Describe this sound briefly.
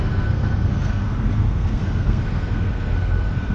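Steady outdoor noise on a rock breakwater by the sea: a heavy, fluctuating low rumble of wind on the microphone, with waves washing on the rocks.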